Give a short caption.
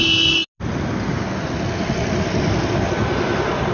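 Road and traffic noise heard while riding a two-wheeler through traffic, with wind on the microphone.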